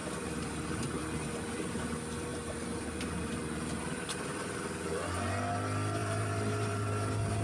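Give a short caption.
Small outboard motor pushing an open boat along at a steady cruise.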